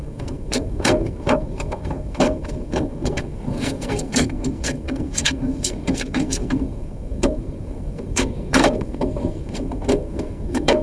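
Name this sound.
screwdriver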